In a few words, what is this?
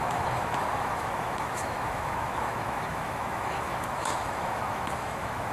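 tennis racket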